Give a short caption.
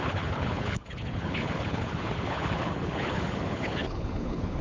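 Wind rushing and buffeting over a helmet-mounted microphone on a supermoto coasting downhill with its engine off.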